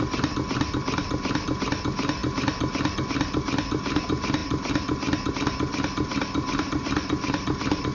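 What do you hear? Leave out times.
Stuart Models model beam engine running steadily, a fast even mechanical beat from its strokes and moving parts, with a steady whine underneath.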